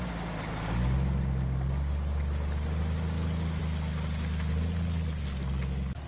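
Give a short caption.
Jeep Cherokee (XJ) 4x4 engines labouring and revving under load as the vehicles climb steep, muddy off-road slopes, with the engine note rising and falling with the throttle.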